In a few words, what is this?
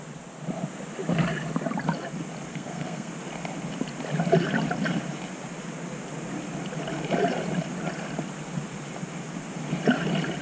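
water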